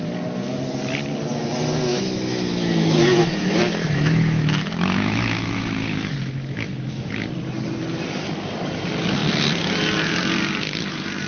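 Racing quad bike engines revving up and down as they pass along the dirt track, the pitch rising and falling with each throttle change. Loudest about three and a half seconds in and again around nine and a half seconds in.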